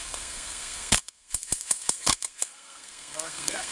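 Airsoft gun firing a quick string of single shots, about seven sharp cracks in a second and a half beginning about a second in, with a couple more near the end. Rain hisses underneath before the shots start.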